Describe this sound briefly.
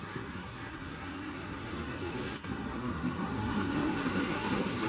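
Jet engines of an Airbus A320-family airliner during its landing roll on a wet runway.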